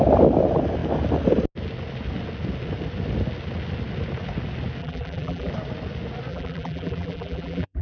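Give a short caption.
Wind buffeting the microphone of a camera riding along on a moving bicycle: a loud, even rushing noise, broken by abrupt cuts.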